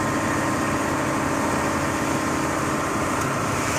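Tube-well drilling rig's engine running steadily under a continuous rushing hiss of muddy water and air spraying out at the wellhead.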